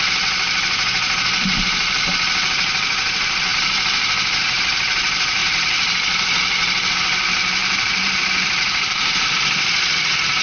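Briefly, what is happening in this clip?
Rental go-kart's small engine running steadily.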